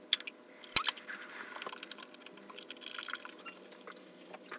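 Hands handling motorcycle wiring: scattered small clicks of wires and plastic connectors with rustling, a sharper click about a second in, and a crinkly rustle from about two to three and a half seconds in.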